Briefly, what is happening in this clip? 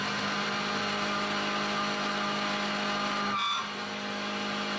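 CNC milling machine cutting a metal block with an end mill on an adaptive-clearing pass, under coolant mist.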